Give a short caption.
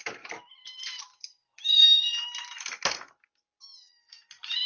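Young kittens meowing up at a person, begging for their meal.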